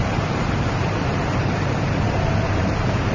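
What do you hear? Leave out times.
Heavy rain falling, a steady loud hiss with no let-up.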